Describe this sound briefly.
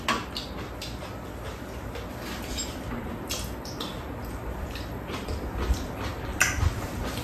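Two people eating ramen with chopsticks: scattered clicks of chopsticks against the bowls and on the metal tray, mixed with mouth noises of slurping and chewing noodles.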